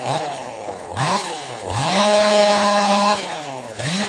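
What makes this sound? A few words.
chainsaw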